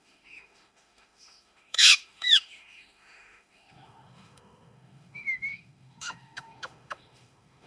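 Pet rose-ringed parakeet (Indian ringneck) giving two loud squawks about two seconds in, then a short whistle and a quick run of sharp short calls near the end.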